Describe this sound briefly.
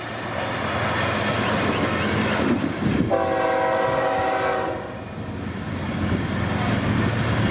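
Florida East Coast Railway freight train nearing a grade crossing: the lead GE ES44C4 diesel locomotive blows its horn in repeated blasts, long ones and a short one, the crossing warning signal.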